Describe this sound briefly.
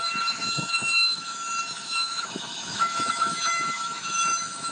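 CNC router spindle carving a relief into a wooden board. It gives a steady high whine that breaks off briefly several times, with scattered short clicks.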